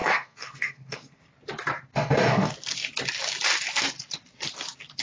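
Foil trading-card pack crinkling and tearing in irregular rustles as it is handled and slit open with a knife.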